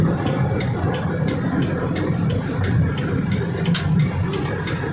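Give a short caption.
Inside a moving car's cabin: steady engine and road rumble, with the regular tick-tock of the turn-signal indicator as the car turns at junctions. A few louder clicks stand out.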